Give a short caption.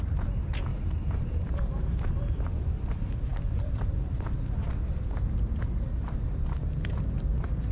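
Footsteps of someone walking on a paved park path, a run of short taps, over a steady low rumble, with a few high chirps now and then.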